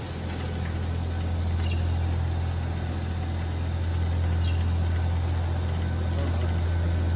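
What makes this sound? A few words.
shredder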